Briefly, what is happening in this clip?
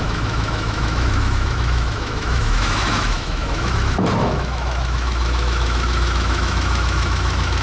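A car engine idling steadily.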